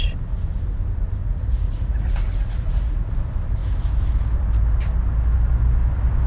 poems garden, Via Pasquale Besenghi, Trieste, Italy - reading poem